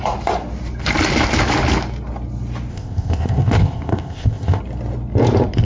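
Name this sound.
liquid pouring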